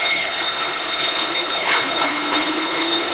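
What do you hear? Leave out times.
Electric commuter train heard from on board as it pulls away. A motor hum rises in pitch as it accelerates.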